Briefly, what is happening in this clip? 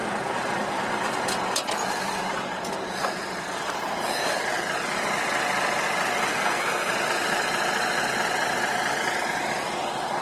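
Ford L8000 rollback truck's 7.8-litre turbo diesel running steadily.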